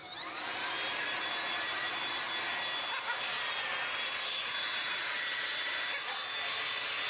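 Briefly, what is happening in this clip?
DeWalt handheld leaf blower running at full speed with a steady whine over the rush of air.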